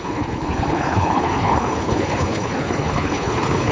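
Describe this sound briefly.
Street traffic: cars running past, a continuous low rumble of engines and tyres.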